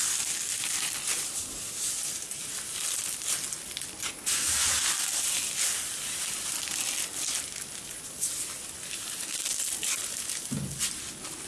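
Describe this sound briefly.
Crunchy slime packed with tiny white polystyrene foam beads being squeezed and kneaded by hand.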